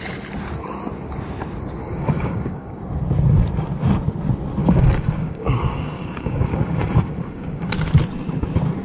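Wind rumbling on the microphone, with a couple of sharp knocks as a small hooked fish is swung aboard and lands on the fiberglass boat deck, the last one near the end.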